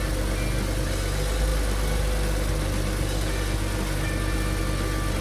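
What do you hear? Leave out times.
BMW N54 twin-turbo straight-six in an E60 535i idling steadily, just after its valve cover gasket has been replaced.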